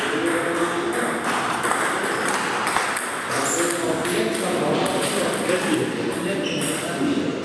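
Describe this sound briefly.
Table tennis balls clicking off bats and tables in rallies, with indistinct voices in a large hall.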